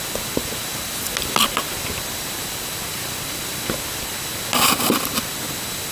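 A few short, sharp crackling rustles in two clusters: a loud one about one and a half seconds in and a second group about five seconds in, over a steady hiss.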